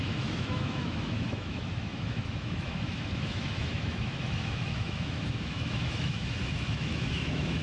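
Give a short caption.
Ilyushin Il-76 transport aircraft's four turbofan engines running loud and steady as it moves along the runway: a deep rumble with a thin high whine over it.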